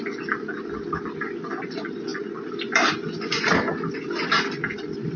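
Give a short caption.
Fish curry simmering and bubbling in a nonstick pan over a steady low background rush.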